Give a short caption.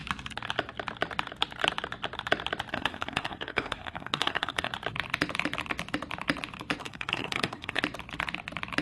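Fast, continuous typing on custom-built mechanical keyboards, a dense clatter of keystrokes.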